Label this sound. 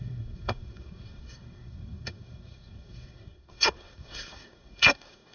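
digging tool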